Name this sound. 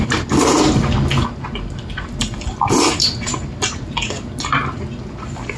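eating noodles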